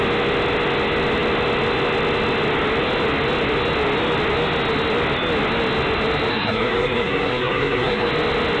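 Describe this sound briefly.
Syma X5C quadcopter's small electric motors and propellers buzzing steadily in flight, recorded by the drone's own onboard camera, so the buzz is loud and close. The pitch holds mostly steady and wavers slightly a few times.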